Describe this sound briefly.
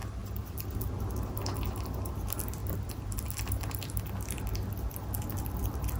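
Mini lop rabbit chewing and licking soft banana: faint, rapid little clicks, over a low steady hum.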